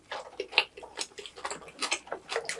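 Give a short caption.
Two people chewing mouthfuls of sauce-coated tteokbokki rice cakes and fried snacks close to the microphone: a steady run of small smacking clicks.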